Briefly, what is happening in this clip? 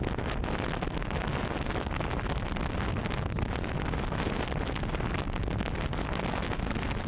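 Steady wind noise on the microphone over the running engine and water of a passenger ferry under way.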